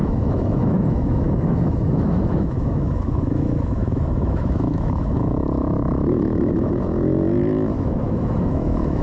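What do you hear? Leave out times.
Dirt bike engine running and revving up and down while riding a trail, with wind rush on the microphone.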